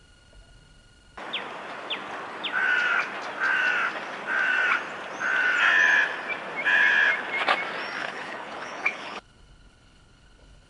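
A crow cawing repeatedly, about six harsh caws in a row, over a steady outdoor hiss, with a few short high bird chirps just before. It starts abruptly about one and a half seconds in and cuts off near the end.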